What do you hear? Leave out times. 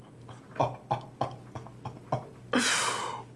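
A man's wordless mouth and voice sounds.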